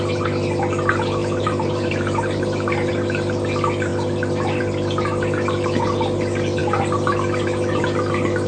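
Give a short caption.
Aquarium filter running: water trickling and dripping with scattered small bubbling plinks over a steady electric hum.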